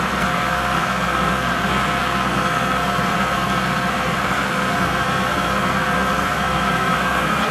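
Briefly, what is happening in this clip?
Forklift running steadily with a whine, its hydraulics driving a bale clamp.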